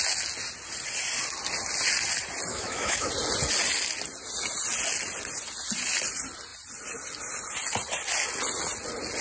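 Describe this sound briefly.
Footsteps crunching and rustling through dry leaf litter, an uneven run of crackles with a sharp snap now and then.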